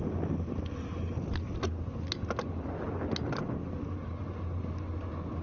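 A bicycle rolling along a road: a steady rumble of tyre and wind noise, with a few short sharp clicks and rattles from the bike around two to three and a half seconds in and again near six seconds.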